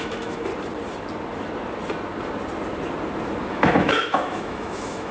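Spatula scraping and tapping inside a stainless steel Thermomix mixing bowl as sauce is scraped out, with a cluster of louder knocks a little under four seconds in as the metal bowl is handled and set down.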